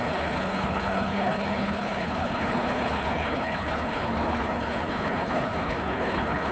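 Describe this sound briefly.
Class 66 diesel freight locomotive passing slowly at close range, hauling a train of steel-coil wagons.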